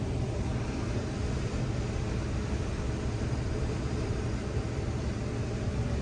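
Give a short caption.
John Deere 9760 combine running steadily while harvesting corn, heard from inside the cab as an even, loud hum of engine and threshing machinery.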